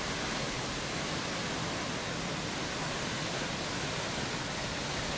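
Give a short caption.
Waterfall of several strands dropping onto rocks, a steady, even rush of falling water.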